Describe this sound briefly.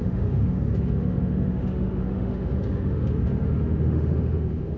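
Apron bus driving, heard from inside the cabin: a steady rumble of engine and road noise, the engine note rising and falling as it moves.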